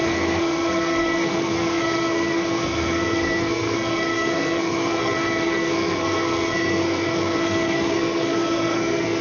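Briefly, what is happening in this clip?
Articulating boom lift's power unit running steadily as the boom moves the platform, a constant droning hum at one unchanging pitch.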